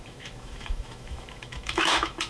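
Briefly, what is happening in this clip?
Plastic clicks and clacks as a battery magazine is fitted into a Crosman Pulse R71 airsoft gun.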